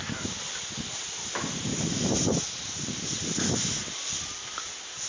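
Narrow-gauge steam locomotive moving slowly, giving off irregular bursts of hissing steam over a low rumble, the loudest about halfway through.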